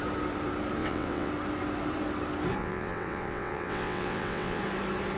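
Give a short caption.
Spindle of a Hardinge VMC-1000-II CNC vertical machining center running with no cut, a steady motor hum and whine.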